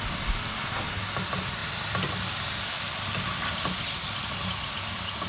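Onion rings deep-frying in hot oil: a steady sizzle, with a few faint clicks.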